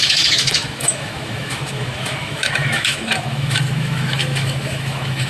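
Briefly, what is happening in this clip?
Light metallic clicks and taps from an aluminium motorcycle side cover and its stator being handled.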